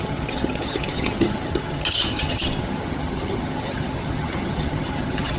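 Light clicks and rattles of hard plastic and small metal parts being handled, with a louder cluster of sharp clicks a little over one and a half seconds in. A faint steady hum runs underneath.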